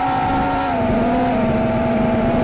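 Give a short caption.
Armattan Rooster 5-inch FPV quadcopter in flight, its four Armattan Oomph Titan 2306 brushless motors and props heard on board.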